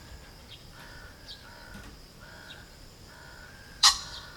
Soundscapes > Nature
burdocia dawn 2
Soundscape of dawn in the countryside. You can hear: turtledoves, pheasants, magpies, hooded crows, sparrows and several other unidentified birds. In the background, there is the chirping of crickets and the sound of cars in the distance or passing on a gravel road near the house. Noteworthy points #4:00 a pheasant flutters away, perhaps frightened by something #5:41 sparrow #9:00 magpie and its calls #19:24 green woodpecker Recording made with a Zoom H1n recorder with windscreen positioned on the windowsill of a first-floor window in a country house, pointing towards the lawn in front of the house. Approximate time: 2:30 a.m.
ambience, birds, dawn, field-recording, freesound20, italy, nature, outdoor, summer